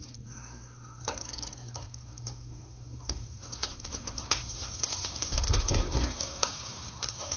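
Butter sizzling in a nonstick skillet, faint at first, then louder and crackling with many small pops as two brown-rice and oyster-mushroom-mycelium patties fry in it. A couple of low bumps come about three quarters of the way in.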